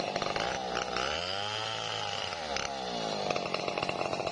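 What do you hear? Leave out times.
Two-stroke Stihl chainsaw running and cutting through a log, its engine revving up and down over and over.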